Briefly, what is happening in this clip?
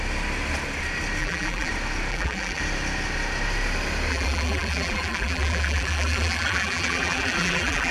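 Rental go-kart running flat out around the track, its motor note rising and falling with speed through the corners.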